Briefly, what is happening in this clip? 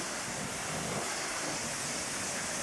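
Pressure washer jet spraying water onto a car's painted panels and glass, rinsing off snow foam, with a steady hiss of spray.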